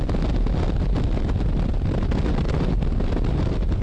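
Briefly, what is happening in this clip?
Heavy, steady wind rushing over a helmet-mounted camera's microphone on a motorcycle at highway speed, with the motorcycle's running noise under it.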